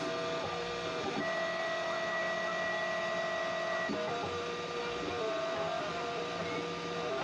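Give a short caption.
Homemade 3D printer running a slow print.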